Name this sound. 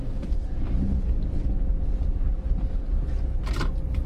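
pickup truck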